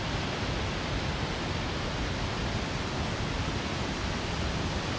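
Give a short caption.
Bridal Veil Falls, a tall mountain waterfall, heard from near its foot as a steady, even rush of falling water.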